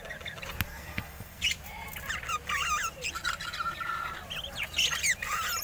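Budgerigars chattering and warbling in quick, wavering chirps, with a single sharp click about half a second in.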